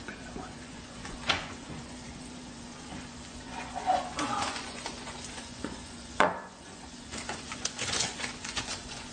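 Kitchen handling clatter with two sharp knocks, then dry penne pasta rattling as it is poured from its bag into a ceramic mug for the last few seconds.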